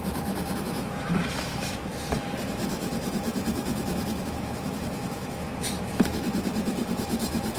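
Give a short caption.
Coloured pencil shading lightly on paper in small circular strokes.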